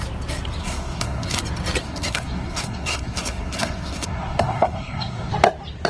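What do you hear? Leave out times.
A cleaver scraping scales off a fish on a wooden chopping board, broken by sharp knocks of the blade against the board at irregular intervals, about eighteen in all.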